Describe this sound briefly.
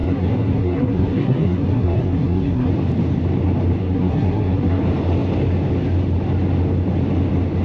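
Commuter train running along the track with a steady, continuous noise.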